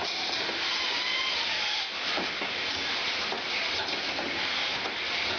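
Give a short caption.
Semi-automatic eight-nozzle pouch gel filling machine running: a steady mechanical clatter with a hiss and scattered sharp clicks.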